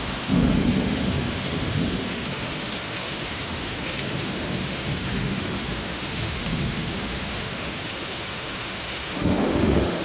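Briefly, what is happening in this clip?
Steady rain with two rolls of thunder.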